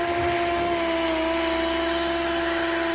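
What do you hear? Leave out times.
Random orbital sander with dust extraction running steadily, its abrasive disc sanding the paint of a plastic car bumper down around a pushed-out dent to key it for filler.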